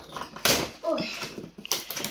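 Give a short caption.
Cardboard box and plastic packaging being handled.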